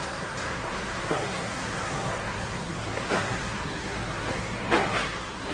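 Electric RC stadium trucks with 13.5-turn brushless motors racing on an indoor dirt track: a steady wash of motor whine and tyre noise. Several sharp knocks from the trucks cut through, the loudest about four and a half seconds in.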